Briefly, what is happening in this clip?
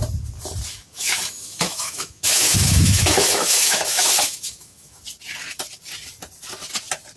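Paper stencil sheets in a clear plastic sleeve being pulled from a cardboard box and leafed through: irregular rustling and crinkling.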